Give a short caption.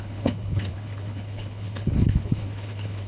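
Scattered light knocks and taps.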